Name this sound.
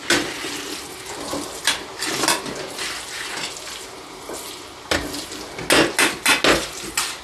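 ladle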